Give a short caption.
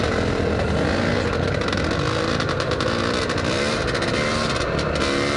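Dirt bike engines running while riding off across rough grass. The engine note rises and falls over and over as the throttle is opened and closed.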